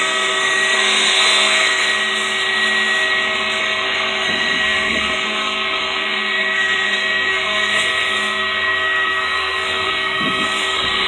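Small 12-volt fan of a homemade ice-chest air conditioner running steadily: a constant high motor whine over rushing air. Partway through, a plastic bag rustles in its airflow.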